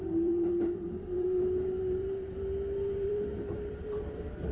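Keikyu 600 series train's Mitsubishi GTO-VVVF inverter and traction motors whining with one steady tone that rises slowly in pitch as the train accelerates under power. Beneath it is the rumble of wheels on rail heard inside the car, with a couple of light knocks.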